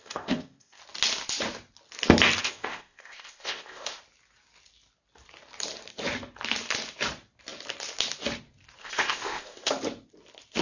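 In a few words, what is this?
slime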